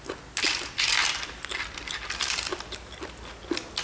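Cooked blood cockle shells clicking and scraping against each other and a metal tray as fingers pick through them, in a string of small, irregular clicks and rustles, loudest about a second in.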